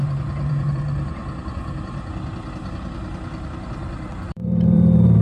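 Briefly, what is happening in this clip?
A log truck's diesel engine running steadily and loud while it powers the truck's hydraulic knuckle-boom log loader.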